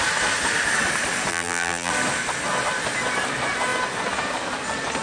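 Ride-on live-steam miniature locomotive venting steam and running along the track.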